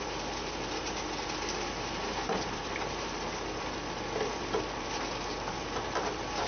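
Asparagus in garlic sauce sizzling steadily in a stainless-steel skillet as the sauce thickens, with a few light knocks and scrapes of a plastic spatula against the pan. The loudest knock comes about two and a half seconds in.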